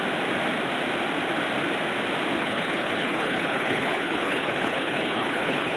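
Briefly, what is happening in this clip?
River rapids pouring through a rocky gorge: a loud, steady rush of whitewater.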